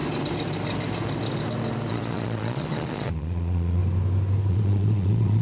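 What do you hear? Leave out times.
Classic cars and pickup trucks driving slowly past one after another, engines running.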